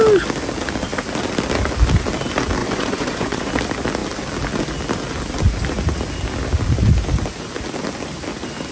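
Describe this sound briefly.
Heavy rain falling steadily, with many fine drops pattering on nearby surfaces.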